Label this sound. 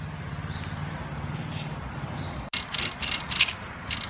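mortar and pestle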